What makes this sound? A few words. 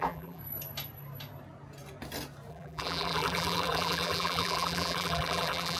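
power tool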